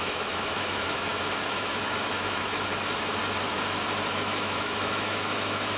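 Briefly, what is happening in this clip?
Peugeot 205's 1.4-litre TU3 single-point-injection petrol engine cold-starting in deep frost on jump leads.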